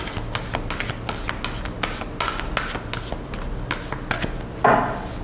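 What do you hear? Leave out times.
A deck of oracle cards being hand-shuffled: quick, irregular clicks and snaps of the cards against each other.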